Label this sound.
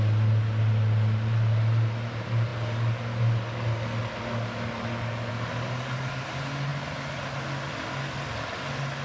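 tractor engine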